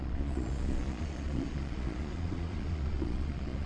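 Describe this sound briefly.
Junttan PM23 crawler pile driver's diesel engine running steadily as the machine tracks slowly up onto a lowboy trailer deck.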